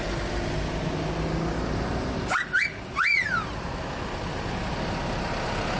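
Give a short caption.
City buses pulling away and passing at low speed, their diesel engines running with a shifting rumble.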